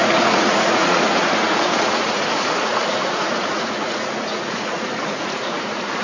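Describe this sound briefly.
Steady rushing outdoor background noise with a faint low hum.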